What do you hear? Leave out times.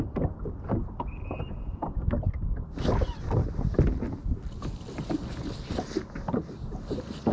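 Small waves slapping irregularly against the hull of a bass boat.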